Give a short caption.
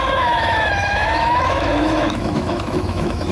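Whine of a small electric motor in a toy RC truck.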